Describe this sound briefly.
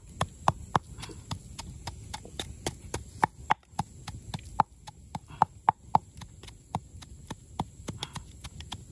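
Pestle pounding chilies and salt in a clay mortar.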